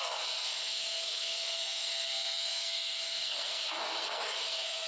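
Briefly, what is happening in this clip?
Steady high-pitched drone of insects in a summer forest.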